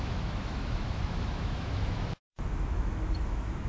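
Steady outdoor background noise: a low rumble with hiss over it, with no distinct event in it. It cuts out to silence for a moment just past halfway, then resumes unchanged.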